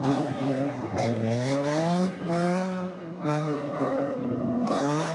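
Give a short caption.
Rally-prepared BMW E36 Compact's engine revving hard on a dirt slalom course, its note rising and falling many times as it accelerates and lifts between the gates.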